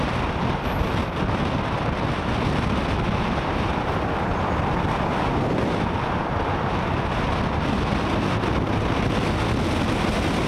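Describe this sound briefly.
Steady rush of wind on an action camera's microphone while riding a motorcycle, with the motorcycle's engine and road noise mixed in underneath.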